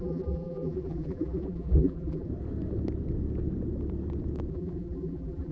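Steady low rumble of wind and floodwater noise on a phone microphone, with a single thump about two seconds in and a few faint clicks.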